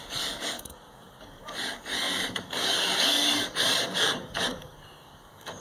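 Framing hammer knocking on a wooden floor joist, with scraping of wood on wood as the joist is worked into line. A few sharp knocks come about three and a half to four and a half seconds in.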